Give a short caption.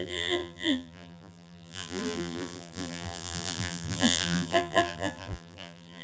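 Small long-haired dogs playing on a tiled floor: claws clicking and skittering on the tile.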